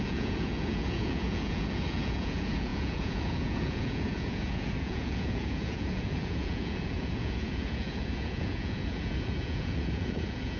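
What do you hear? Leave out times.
Freight train cars rolling past: a steady rumble of steel wheels on the rails.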